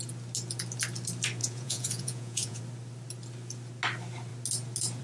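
Computer keyboard keys clicking now and then, a light tick every second or so, with one sharper click about four seconds in, over a steady low hum.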